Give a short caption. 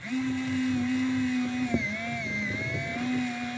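Westcott iPoint Evolution battery-operated electric pencil sharpener sharpening a colored pencil, its motor whining with a slightly wavering pitch.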